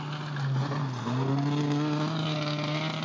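Rally car engine running at high revs as the car comes down a gravel stage, getting louder as it nears; the revs dip briefly about a second in and climb again. The sound cuts off abruptly just before the end.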